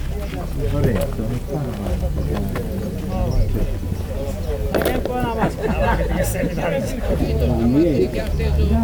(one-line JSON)
{"title": "alto, sport arena, boule play", "date": "2009-07-25 00:28:00", "description": "regional boule competition - single sounds of metal balls hitting a wooden panel, throws and voices\nsoundmap international: social ambiences/ listen to the people in & outdoor topographic field recordings", "latitude": "44.11", "longitude": "8.00", "altitude": "650", "timezone": "Europe/Berlin"}